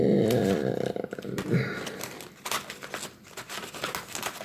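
Paper packaging of tea-bag sachets being handled, rustling and crinkling. It is loudest in the first second or so, then breaks into a run of small crackles.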